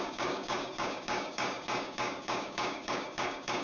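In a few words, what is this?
power hammer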